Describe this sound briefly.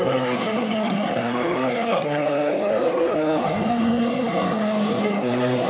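Mega mud truck's engine running loud under throttle as the truck drives through the mud pit, its pitch climbing and falling.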